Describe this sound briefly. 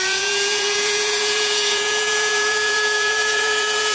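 Voroly VR-12SBVC handheld car vacuum cleaner running with a steady high motor whine and airflow hiss.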